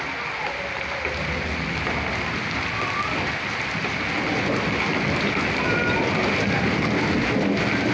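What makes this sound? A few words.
rain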